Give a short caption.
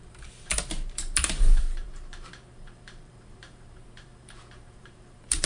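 Typing on a computer keyboard: scattered keystrokes.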